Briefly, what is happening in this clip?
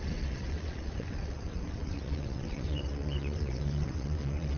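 A distant engine droning steadily, its pitch stepping up and down a few times, over a low outdoor rumble, with faint insect chirping.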